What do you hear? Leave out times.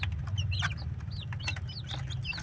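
A cage of young chicks peeping steadily, many short high peeps overlapping, with occasional sharp clicks and a low rumble underneath.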